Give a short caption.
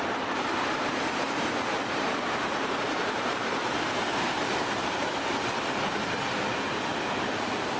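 Freight train of flat wagons loaded with steel wire coils passing close at speed: a loud, steady rumble and rattle of wheels on the rails.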